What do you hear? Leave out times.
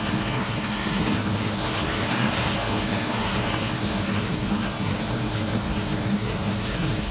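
MD1300-8P automatic brush sanding machine running: a steady motor hum under the hiss of its spinning sanding brushes.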